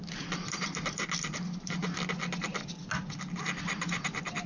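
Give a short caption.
Small hand file scratching inside a tiny carburetor jet as it is reamed out, in short bouts of rasping with scattered clicks from the metal parts in the fingers. The jet is being cleared of the deposits that were choking it.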